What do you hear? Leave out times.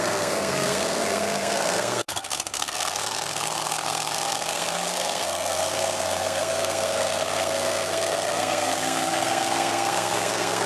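Lifted mud-bogging pickup's engine revving hard as its mud tires spin in the mud pit, its pitch dropping and climbing again several times.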